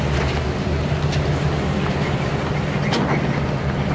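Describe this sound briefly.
Steady drone of an idling diesel engine, with a few faint clicks.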